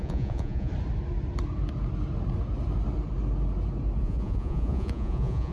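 Mandalay Bay–Excalibur tram running along its guideway, a steady low rumble heard from inside the car, with a few faint clicks.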